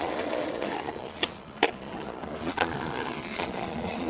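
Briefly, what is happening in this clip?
Skateboard rolling over the concrete river channel floor: a steady rolling noise.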